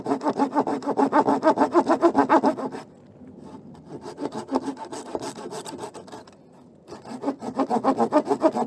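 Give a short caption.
Hand saw cutting into a dead, fallen cedar trunk in quick, even strokes, in several spells with short pauses between them.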